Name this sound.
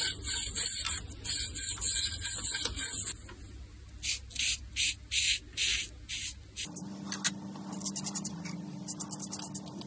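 rubbing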